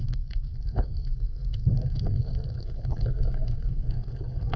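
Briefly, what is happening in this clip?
Underwater sound picked up by a submerged camera: a steady low rumble of water moving over the microphone, with many scattered sharp clicks and crackles.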